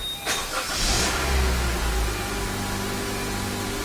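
2019 Honda HR-V's 1.8-litre four-cylinder engine being started: a short crank, then it catches about a second in with a brief flare of revs and settles to a steady idle.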